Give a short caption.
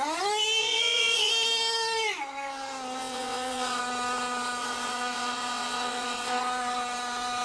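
Motorcycle disc horn sounding continuously while submerged in water: a steady, buzzing tone with many overtones.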